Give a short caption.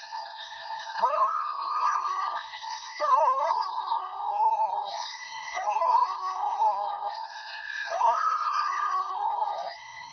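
A small white long-haired dog howling along with a wailing fire-truck siren. There are six long howls, each starting sharply, over the siren's slow, continuous rise and fall.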